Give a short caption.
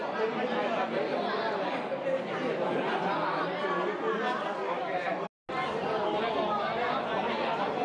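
Many voices chattering at once in a large hall, a steady babble of crowd talk with no single clear speaker.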